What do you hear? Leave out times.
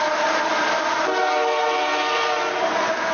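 Freight train's diesel locomotive sounding its multi-chime air horn in repeated long blasts as it approaches and passes.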